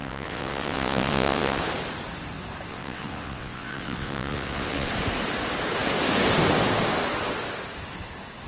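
Wind and surf noise on an open beach: a steady rush that swells twice, about a second in and again around six seconds in.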